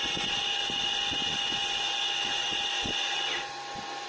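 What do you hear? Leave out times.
ABB ACS550 variable frequency drive running a motor on load test: a steady high-pitched electrical whine with a lower hum underneath.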